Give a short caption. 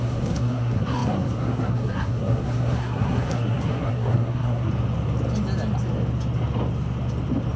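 Running noise of a JR West 681 series electric train heard from inside a motor car at speed: a steady low rumble from the wheels and running gear that holds even throughout.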